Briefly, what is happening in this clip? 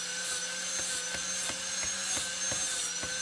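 Electric power tools working a steel blade: a steady, slightly wavering whine with faint regular ticking through most of it.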